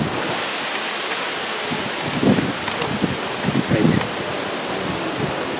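A pause filled with a steady hiss of background noise, with a few faint, short low sounds between about two and a half and four seconds in.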